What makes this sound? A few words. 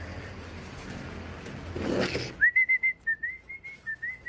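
whistling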